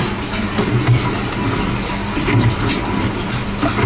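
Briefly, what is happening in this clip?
A spoon stirring cassava in sugar syrup in a stainless steel pot, with a few short knocks of the spoon against the pot over a faint steady hum.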